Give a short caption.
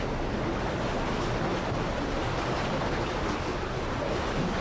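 Steady wash of sea waves with some wind, with faint small splashes or ticks here and there.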